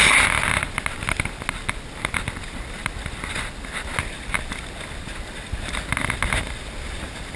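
Water splashing irregularly as a swimmer kicks behind a kayak and pushes it along; a busy burst of splashing at the start, scattered sharp splashes after, and another cluster about six seconds in.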